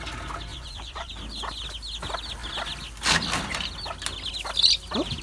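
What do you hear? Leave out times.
A brood of young chicks peeping continuously, many short high falling cheeps overlapping.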